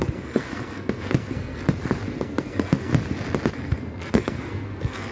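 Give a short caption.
Aerial fireworks display in a rapid, continuous barrage of bangs, many shells bursting close together with no pause.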